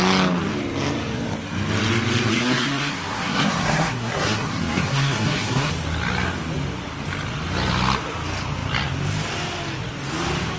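4x4 SUV engine revving up and down repeatedly as it is driven through rough off-road terrain, with a short burst of hissing noise near the end.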